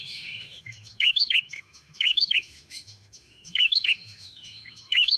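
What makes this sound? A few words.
tailorbird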